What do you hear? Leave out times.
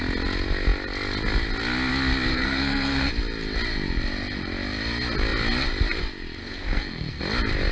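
Motocross bike's engine heard close up from on the bike during a race, revving hard and rising and falling in pitch again and again as the rider works the throttle and gears.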